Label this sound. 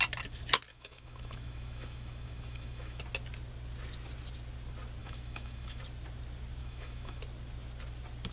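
ink pad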